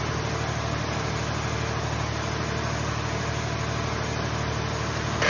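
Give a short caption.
Portable car baler's hydraulic power unit running steadily, a constant low drone with a steady hum, while its grapple crane works.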